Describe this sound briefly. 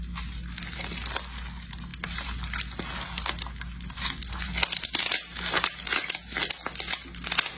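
White foam-bead (crunchy) slime with fruit slices being stretched, pressed and squeezed by hand, the foam beads crackling and crinkling in dense rapid clicks. A steady low hum runs underneath.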